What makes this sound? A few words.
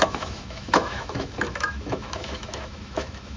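handling noise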